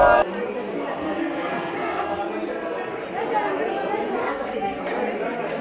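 Crowd of many people talking over one another, with the echo of a large stone hall. It opens with a brief loud burst of voices that cuts off about half a second in.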